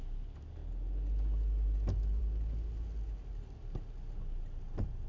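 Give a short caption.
Car driving on a wet road in rain: a steady low rumble of engine and tyres under a haze of road and rain noise.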